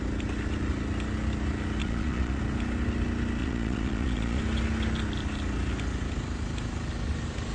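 Heavy truck's engine running as the truck and its long flatbed trailer pass slowly, a steady engine note that fades about seven seconds in, over low road rumble.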